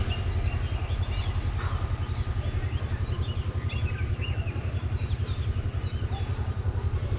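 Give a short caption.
An engine idling with a steady, even low beat.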